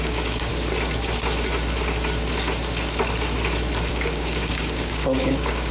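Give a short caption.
Food frying in a pan: a steady sizzle with scattered sharp crackles, and a spoon stirring in the pan.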